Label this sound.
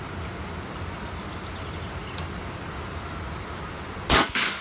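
air rifle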